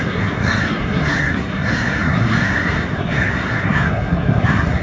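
Crows cawing repeatedly over a steady low rumble.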